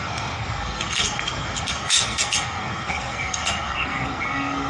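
A handful of short, sharp clicks from handling the PCP air rifle between shots, the loudest about two seconds in. Faint bird chirps come near the end.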